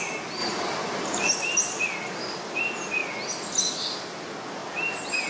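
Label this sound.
bird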